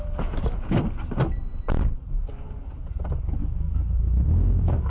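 Low steady rumble heard from inside a stopped car, with a few sharp knocks or thuds from about half a second to two seconds in, the loudest near two seconds.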